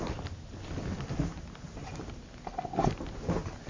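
Stiff nylon softbox fabric rustling and crinkling as it is handled, with irregular light clicks and knocks from the support rods being bent into the material.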